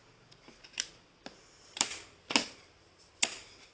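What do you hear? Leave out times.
A handful of sharp plastic clicks and knocks, about five in all, as a Philips BHS393/40 hair straightener is handled.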